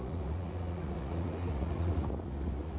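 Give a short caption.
Metrolink commuter train with bilevel coaches passing close by on curved track, with a steady low rumble of wheels on rail.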